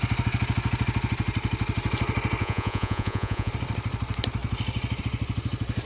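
An engine running at a steady idle with a fast, even throb, cutting in suddenly.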